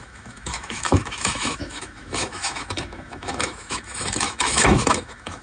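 Kraft cardstock being handled and folded: faint rustling with a few light clicks as tabs are pushed into slots, and one sharper click about four and a half seconds in.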